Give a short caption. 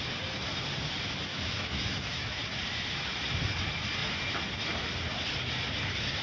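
Steam locomotive 3801 hissing hard as steam blows from its cylinder drain cocks while it pulls away.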